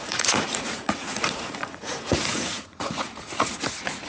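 Cardboard shipping box being pulled open by hand: packing tape tearing and the cardboard flaps scraping and rustling, with sharp rips about half a second in and again just after two seconds.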